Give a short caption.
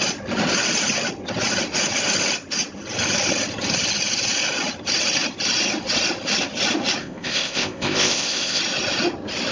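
Turning tool cutting into a spinning wood blank of glued-up firewood sticks on a lathe: a steady rasping hiss of shavings peeling off, broken by many brief gaps where the cut lets up.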